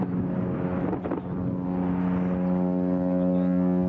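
Cruise ship MSC Virtuosa's horn sounding one long, steady blast as she leaves port. Sharp firework cracks sound at the start and again about a second in.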